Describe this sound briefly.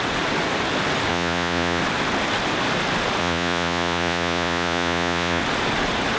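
River rapids: whitewater rushing steadily over rocks, an even hiss-like rush with no breaks or changes.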